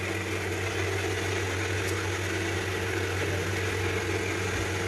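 A steady low mechanical hum, even in level throughout, with a faint click about two seconds in.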